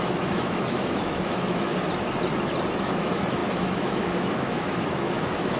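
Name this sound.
background noise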